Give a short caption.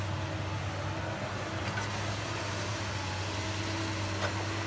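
Komatsu PC200 excavator's diesel engine running steadily while the arm and bucket work: a constant low drone with fainter, higher steady tones over it.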